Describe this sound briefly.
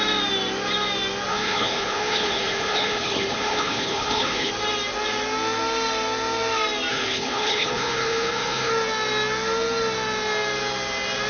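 Flex-shaft Dremel rotary tool running at high speed against white pine, its whine wavering up and down in pitch as the bit bears into the wood to shape and undercut the carved scales.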